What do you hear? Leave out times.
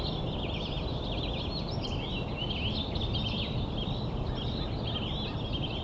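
Birds chirping, many quick high calls overlapping steadily, over a low, even background noise.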